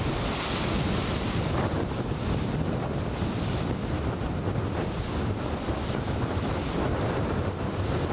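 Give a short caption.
Wind buffeting the microphone over the rush of waves and spray, with boats running at speed through choppy sea.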